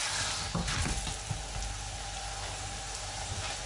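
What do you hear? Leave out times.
Oil sizzling under a paratha frying on a flat iron tawa.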